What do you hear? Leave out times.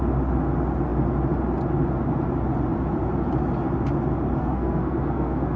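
Steady cabin roar of a Boeing 737-900ER in descent: airflow and its CFM56-7B engines heard from a window seat, strongest in the low end.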